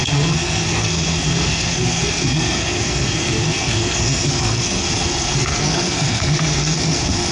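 A steady low engine hum, with a small click about a third of a second in.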